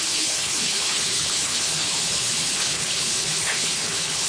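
Bone-in ribeye sizzling in butter in a hot cast iron skillet as it is basted, a steady hiss with a few faint clicks.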